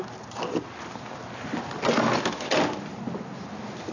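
Handling noises on a workbench: scattered light knocks and clicks, with a scraping rustle about two seconds in, as gloved hands take hold of a power steering pump and work at one of its fittings.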